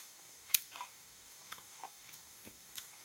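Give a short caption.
A person chewing a piece of raw Japanese angelica tree (Aralia elata) root close to the microphone.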